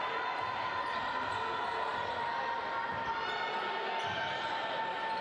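Basketball bouncing on an indoor court during play, over a steady din of gym noise.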